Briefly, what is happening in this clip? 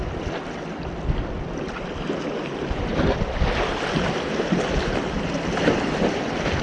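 Small waves lapping and splashing against the boulders of a rock breakwater, with wind buffeting the microphone in gusts.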